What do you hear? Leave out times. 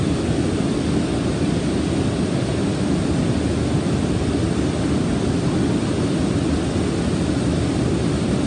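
Steady, even rush of flowing river water, with no breaks or strikes.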